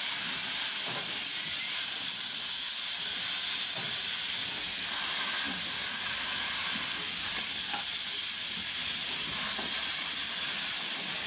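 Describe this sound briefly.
Peckett 0-4-0 saddle-tank steam locomotive letting off steam: a loud, steady hiss as it draws its wagons slowly along.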